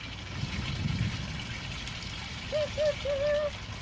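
Water trickling steadily from a barrel garden fountain, with a low rumble swelling about a second in. A short voice-like sound of a few pitched notes comes about three seconds in.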